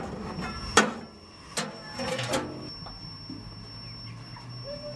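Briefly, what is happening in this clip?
Hand-worked kitchen sounds.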